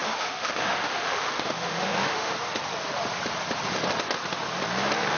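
Trials motorcycle engine running at low revs on a rocky climb, with short throttle blips about one and a half seconds in and again about four and a half seconds in, under a steady rough crackling hiss.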